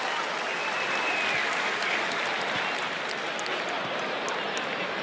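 Football stadium crowd cheering and applauding after a goal, a steady, even din.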